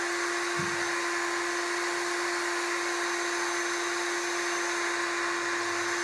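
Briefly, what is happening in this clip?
Shop vac running steadily, pulling sawdust up its hose through a Dust Deputy cyclone separator: a constant motor whine over rushing air.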